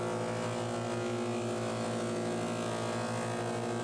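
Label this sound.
ship horn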